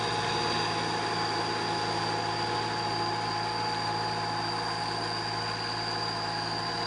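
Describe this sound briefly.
Small tractor engine running steadily under load as the tractor drags a levelling board through a flooded paddy on cage wheels, with a steady high-pitched tone above the engine hum.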